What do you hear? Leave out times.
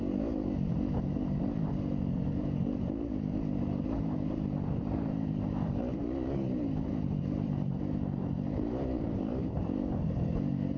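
Yamaha WR250F four-stroke single-cylinder dirt bike engine revving hard under load. Its pitch climbs and drops again and again as the throttle is worked around the track.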